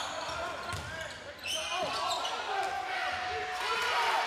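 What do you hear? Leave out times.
Live high school basketball game in a gym: a basketball bouncing on the hardwood floor as it is dribbled, with a hubbub of players' and spectators' voices echoing in the hall.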